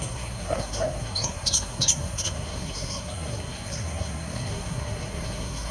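Buffy hummingbird singing: a scattered series of thin, high, squeaky notes, with a busier run of quick up-and-down sweeping notes about one to one and a half seconds in.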